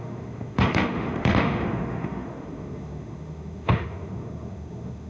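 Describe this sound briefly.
Aerial firework shells bursting: about eleven sharp booms, several in quick pairs, each trailing off in an echoing rumble. A short hiss comes a little before the last pair of booms.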